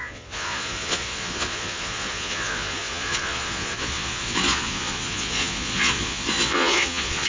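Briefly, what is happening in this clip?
Onions, green chillies and ginger-garlic paste frying in hot oil in an iron kadai.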